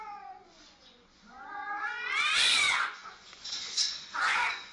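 Cats caterwauling. A long drawn-out wail slides down in pitch over the first second or so. A second yowl rises and then falls about two seconds in, and harsh, rasping screeches follow near the end.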